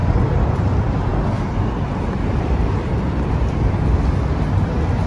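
Steady low rumble of outdoor city street noise.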